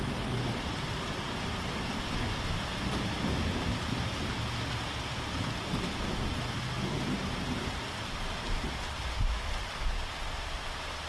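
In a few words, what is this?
rain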